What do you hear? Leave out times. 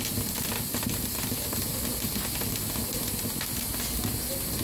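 Aluminium pressure cooker on a wood-burning stove hissing steadily as it vents steam through its weighted valve, a sign that it is up to pressure. Wood fire in the firebox crackling with short sharp snaps over the hiss.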